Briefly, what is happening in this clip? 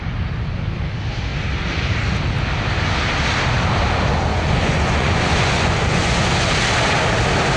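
Boeing 777 freighter with twin GE90 jet engines on landing approach.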